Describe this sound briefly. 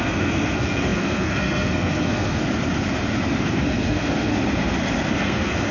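Freight cars of a mixed manifest train rolling past: a steady, unbroken noise of steel wheels running on the rails.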